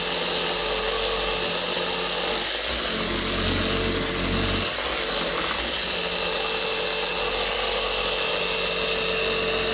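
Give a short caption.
Electric polisher running continuously with a pad and paste on a car's clear coat. Its motor tone shifts a few times as it works the panel.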